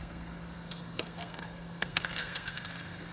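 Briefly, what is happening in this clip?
Plastic prescription pill bottles and their snap caps handled on a wooden floor.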